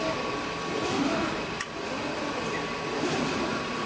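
Paper straw making machine running: a steady mechanical hum with a constant high tone, and one sharp click about two seconds in.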